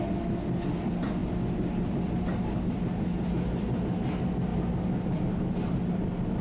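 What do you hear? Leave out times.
Running noise inside an electric commuter train pulling away from a station: a steady low hum with faint whines slowly rising in pitch as it picks up speed.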